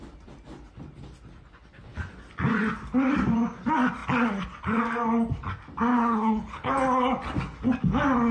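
A husky "talking": a series of short, drawn-out whining moans, pitched and bending up and down, starting about two and a half seconds in and repeating about eight times.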